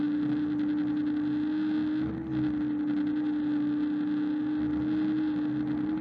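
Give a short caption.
A farm machine's engine running steadily under load, a strong even hum whose pitch lifts slightly for a moment a few times.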